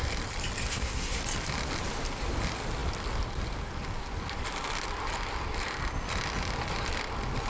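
Wind buffeting a helmet-mounted action camera while riding a road bike, a loud, uneven low rumble, with road and tyre noise underneath and a few faint clicks.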